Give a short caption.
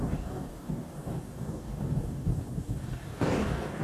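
Thunder rumbling over a hiss of rain.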